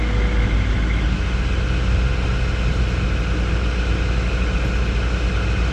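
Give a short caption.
Diesel excavator engines running steadily under load with a thin steady whine, as one excavator drags another out of deep mud.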